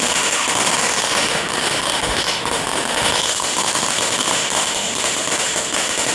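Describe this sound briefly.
Firecrackers going off in a fast, unbroken rattle of pops, with crowd voices beneath.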